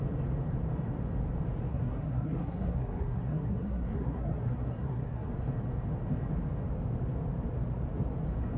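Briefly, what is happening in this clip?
Tram running along its track, heard from inside the car: a steady low rumble of the wheels on the rails and the rattling body.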